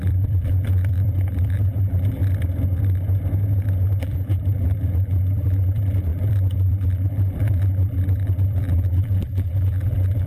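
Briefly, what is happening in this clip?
Riding noise picked up by a seat-post-mounted GoPro Hero 2 in its housing on a moving bicycle: a loud, steady low rumble from wind and road vibration, with many small clicks and rattles.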